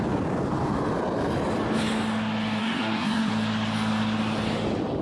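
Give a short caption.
Wind rushing over a bicycle-mounted camera's microphone while riding, with a car passing close alongside.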